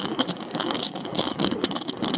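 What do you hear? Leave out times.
Bicycle being ridden: steady rolling road noise with frequent rattles and clicks.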